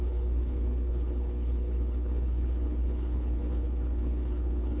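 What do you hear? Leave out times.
Loader's diesel engine running steadily at a constant pitch, heard from inside the cab while it spreads crushed concrete.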